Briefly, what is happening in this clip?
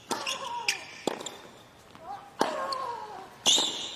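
Tennis rally on a hard court.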